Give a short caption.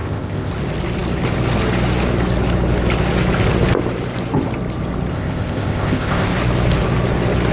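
Distant aerial firework shells bursting.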